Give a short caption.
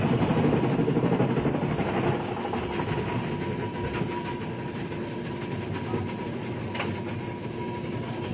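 Electric ice block crusher running, a steady motor hum under fast, even clattering as ice is shredded and crushed ice spills from the outlet.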